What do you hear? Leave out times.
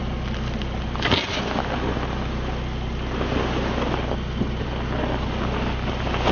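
Range Rover Velar crawling slowly over a rocky dirt trail: the engine runs low and steady while the tyres crunch and crackle over gravel and stones.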